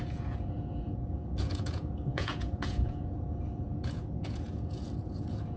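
A spoon clicking and tapping against tortilla chip scoops as avocado mixture is spooned in: scattered light clicks, about nine, over a faint steady hum.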